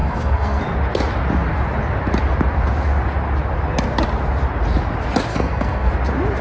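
Tennis ball struck by rackets on court: a few sharp pops spaced unevenly, with fainter knocks between and the loudest near the end, over a steady low rumble.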